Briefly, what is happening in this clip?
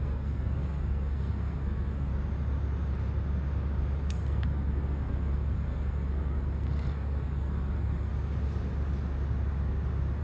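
Steady low background rumble, with a few faint small clicks from tools and parts handled on the desk.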